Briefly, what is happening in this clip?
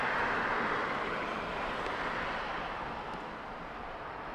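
BMW F30's straight-six engine and road noise as the car is driven.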